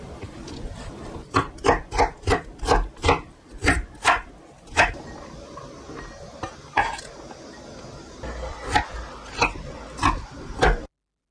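Chef's knife chopping on a wooden cutting board: a quick run of sharp strikes, about three a second, as onion is diced, then after a short lull a few spaced strikes as jalapeño is chopped. The sound cuts off suddenly near the end.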